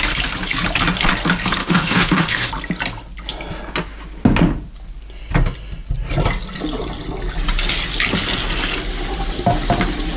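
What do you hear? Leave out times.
Dirty water poured from a carpet cleaner's plastic tank splashing into a stainless steel sink, with scattered knocks of the tank against the sink as it is handled.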